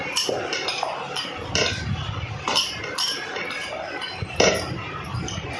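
Wooden rolling pin rolling out dough on a round wooden board, with irregular clacks and knocks as the pin is pushed and lifted and the round is turned; the loudest knock comes about four and a half seconds in.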